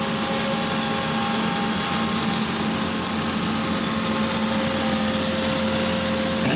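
Vermeer D80x100 horizontal directional drill rig running steadily: a constant diesel-hydraulic drone with several steady tones and a high hiss over it.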